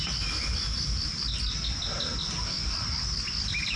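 Insects keeping up a steady high-pitched trill, with runs of short chirps repeating several times a second. A single footstep on the path near the end.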